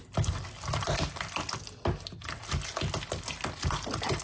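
Wooden spoon beating thick, sticky minced-fish and coconut-cream paste in a plastic tub, making rapid, irregular clicks and knocks about three times a second. The paste is being stirred in one direction to make it firm and sticky.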